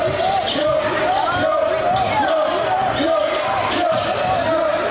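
Live high school basketball game in a gym: a ball being dribbled on the hardwood, sneakers squeaking, and voices from players and the crowd echoing in the hall.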